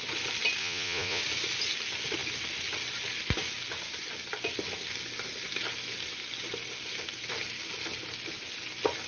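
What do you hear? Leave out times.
Pork pieces sizzling steadily as they fry in oil with garlic and onion, being browned, with scattered clicks and scrapes of a spatula stirring them in the pot.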